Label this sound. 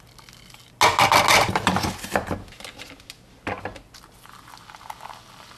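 coffee grinder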